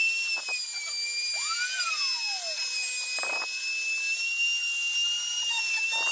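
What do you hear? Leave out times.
Compact trim router running with a high whine while its bit cuts a slot in wood.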